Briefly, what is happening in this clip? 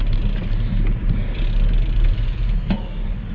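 Wind rumbling on the microphone of a handlebar-mounted action camera, over the crunch and rattle of a bicycle rolling on a gravel trail. Short knocks from bumps in the surface come now and then.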